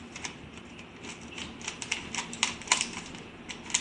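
A plastic 3x3 Rubik's Cube being twisted by hand again and again: an irregular run of quick clicks and clacks as its layers turn, busiest and loudest in the second half, over a faint steady low hum.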